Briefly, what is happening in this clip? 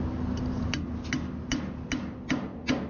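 Rollback tow truck's engine running steadily to power the winch while a broken-wheeled trailer is pulled up the tilted deck.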